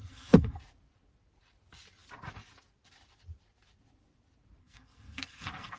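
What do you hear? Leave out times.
Pages of a hardcover book being riffled and turned by hand, in short bouts of paper rustling.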